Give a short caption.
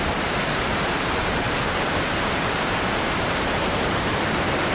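Loud, steady rush of air and turbine noise on board a turbine-powered RC jet in flight, picked up by a camera mounted on the airframe.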